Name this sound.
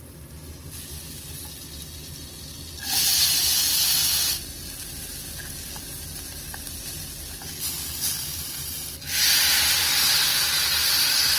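knife chopping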